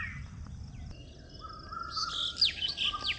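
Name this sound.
bird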